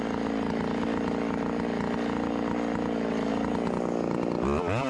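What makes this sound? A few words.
chainsaw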